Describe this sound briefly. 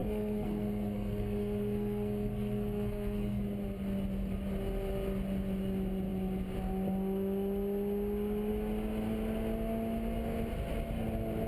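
2010 Lotus Exige Scura's supercharged 1.8-litre four-cylinder engine, heard from inside the cabin while cruising on the highway: a steady engine note that drifts slowly in pitch.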